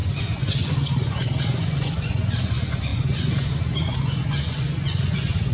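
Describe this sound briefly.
Outdoor background sound: a steady low hum with scattered short, high ticks.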